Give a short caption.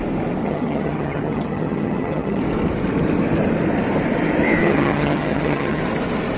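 Steady wash of shallow seawater lapping over a reef flat, mixed with wind on the microphone.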